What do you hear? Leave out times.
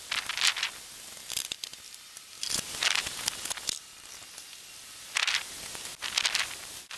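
Metal chain of a hand chain hoist rattling in several short, irregular bursts as it is handled and hooked to a load, with a few sharp clicks.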